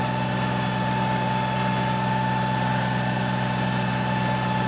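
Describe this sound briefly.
Four-wheel farm tractor's diesel engine running steadily at constant speed, with a steady whine over the engine note.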